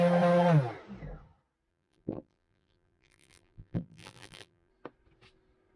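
Cordless random orbital sander running with a steady hum, then switched off about half a second in and spinning down. Afterwards come a few light knocks and short rustles as the hook-and-loop sanding disc is handled on the pad.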